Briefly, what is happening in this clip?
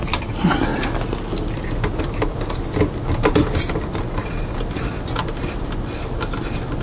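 Scattered small clicks and taps of metal hardware being handled as a CPU cooler's mounting screws are tightened by hand.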